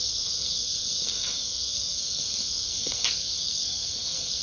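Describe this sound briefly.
Steady, high insect chorus, broken by sharp stamps and slaps from a person practising a Xingyiquan form on concrete.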